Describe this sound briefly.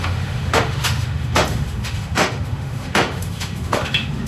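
Hammer striking a steel chisel against a concrete step, chipping off its broken edge.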